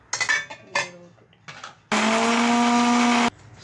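A few metallic clatters of steel, then an electric mixer grinder runs in one short burst of about a second and a half and stops abruptly. It is grinding dry red chillies into coarse flakes in its steel jar.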